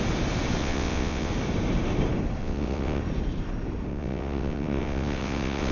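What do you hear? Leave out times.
Wind rushing over the microphone in paraglider flight.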